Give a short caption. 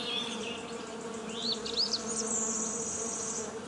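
Steady buzzing hum of a flying insect.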